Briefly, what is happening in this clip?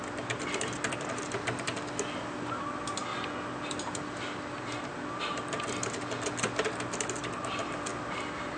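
Soft, irregular clicking of typing on a computer keyboard, over a steady low hum.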